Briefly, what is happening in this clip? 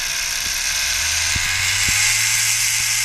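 Rotary tattoo machine running on a cheap DC motor speed controller module: a steady mechanical buzz and whir from the motor and cam driving the needle bar.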